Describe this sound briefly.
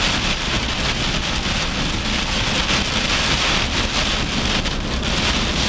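Heavy rain from a high-precipitation supercell beating on a vehicle's windshield and roof.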